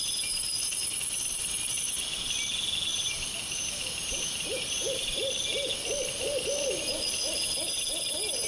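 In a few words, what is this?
cricket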